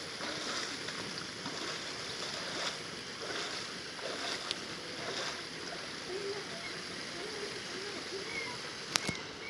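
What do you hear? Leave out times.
Steady rush of river water from the cascades and pools.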